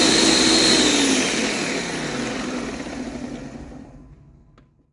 Sound effects > Objects / House appliances
A blender turning off, blending at high speed and turning off.